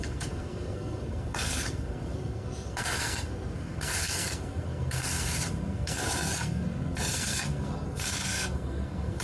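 Stick-welding arc on steel, crackling and hissing in short bursts of about half a second, roughly once a second, as the weld is laid down in stitches. A steady low hum runs underneath.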